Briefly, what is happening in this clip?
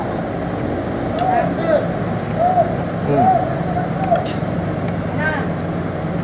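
Roadside street ambience.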